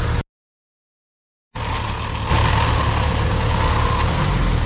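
Off-road 4x4 engine running with a steady low rumble, cut by about a second of dead silence near the start. It gets louder about halfway through.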